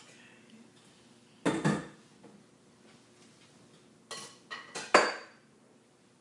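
Kitchenware clattering: a pair of knocks about one and a half seconds in, then a quick run of four metallic clinks with a brief ring a little past the middle, the last one the loudest.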